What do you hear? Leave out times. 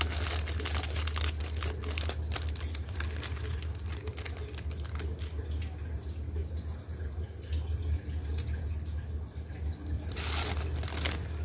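Metallised plastic Bisconni Cocomo biscuit packets crinkling as they are handled.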